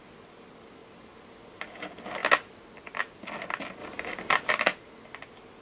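Small metal jewelry beads and lava stone beads on beading wire clicking and clinking against each other and tapping on a plastic work surface as the strand is handled. The light clicks come in quick clusters, starting about one and a half seconds in and stopping about four and a half seconds in.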